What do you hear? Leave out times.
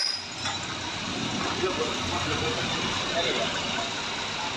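Repeated sharp metal clanks and knocks from tow-truck rigging and chains being worked on a wrecked truck's front, over a steadily running engine.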